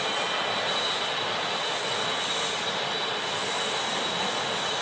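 Rail shunting locomotive hauling freight wagons loaded with large steel pipes: a steady rolling noise with a faint high whine.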